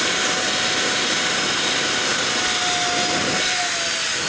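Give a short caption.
Homemade model turbojet engine running on a test stand: a steady jet rush under a high-pitched turbine whine.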